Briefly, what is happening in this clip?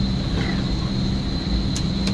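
Steady machinery hum with a faint high whine, broken by a few light knocks and scrapes as slimy muck is scooped by hand from a plugged refrigerated-case drain pan into a plastic bucket.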